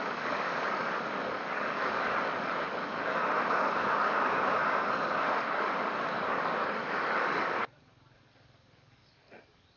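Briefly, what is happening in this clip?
Steady roar of a pressurized camping stove's burner under a frying pan, with an omelette sizzling in the oil.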